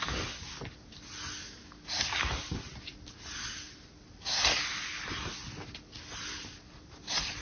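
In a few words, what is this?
page turning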